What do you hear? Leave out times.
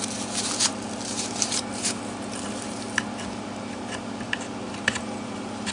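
Light scrapes and scattered small ticks of a blade and paper towel working old hide glue off an acoustic guitar's neck dovetail, over a steady low hum.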